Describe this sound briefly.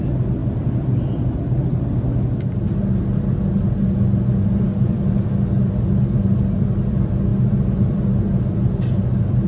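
Interior running noise of a Sydney Trains double-deck electric suburban train.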